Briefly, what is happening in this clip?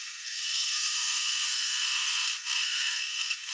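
A 1-inch round nose scraper cutting a resin-and-walnut bowl blank spinning on a lathe: a loud hissing scrape, broken by short pauses as the tool lifts.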